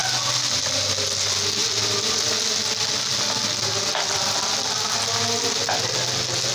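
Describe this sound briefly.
Chopped onions and tomatoes sizzling in oil in a non-stick frying pan while mashed potato is stirred in with a flat spatula, which scrapes the pan with light clicks.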